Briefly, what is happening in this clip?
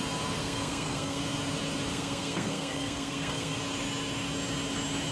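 Steady drone of plastic pallet moulding machinery, an even noisy hum with a few steady tones running through it, with a few light clicks and knocks.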